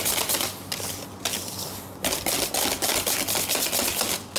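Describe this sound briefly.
Wire balloon whisk striking the sides of a stainless steel bowl while beating raspberry mousse, a fast run of sharp metallic clicks.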